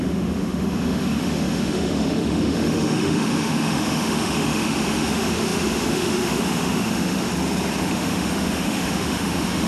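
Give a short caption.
LS V8 swapped into a Dodge Ram, fitted with a new TSP Stage 4 camshaft, idling steadily while it warms up from a cold start.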